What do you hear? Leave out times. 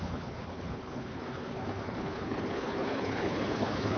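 Road traffic at a roadside stop.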